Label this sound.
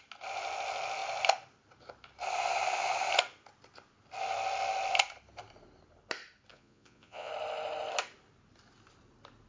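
film camera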